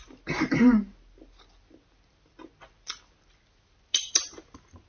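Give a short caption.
Close-miked chewing of food: scattered wet mouth clicks and lip smacks with sharp crunches.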